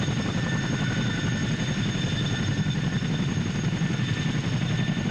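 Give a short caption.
CH-47 Chinook tandem-rotor helicopters running on the ground with rotors turning: the twin turboshaft engines whining over the rotor noise.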